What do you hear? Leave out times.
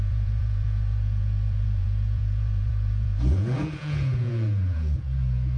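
Honda Accord Euro's 2.4-litre four-cylinder idling through a Buddyclub cat-back exhaust with its silencers removed.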